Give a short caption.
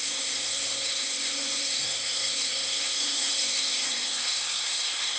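Surgical power drill driving a self-tapping locking screw through a bone plate into a bone model.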